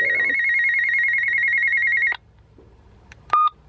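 Midland MicroMobile GMRS radio sounding its call tone after the CALL button is pressed: a loud, fast-warbling ring that cuts off abruptly about two seconds in. Near the end comes a single short beep.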